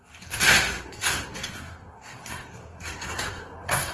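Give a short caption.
Rummaging: several short scrapes and knocks of things being moved about while searching for a drill bit.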